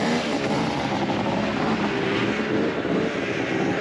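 Two-stroke snowmobile engine running as the sled pulls away, its pitch rising and falling with the throttle.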